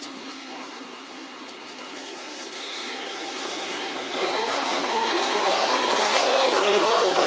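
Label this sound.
freight train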